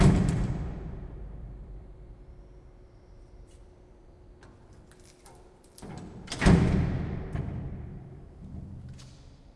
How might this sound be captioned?
Big Metallic door
Recorded this sound with a Zoom H4n pro on Silo-auto in Oporto, Portugal.
closing, door, doors, metallic-door, open, outdoor, shut, slam